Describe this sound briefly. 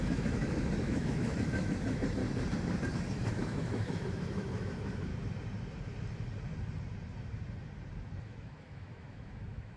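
Loaded ballast hopper cars of a freight train rolling past, their wheels rumbling over the rails.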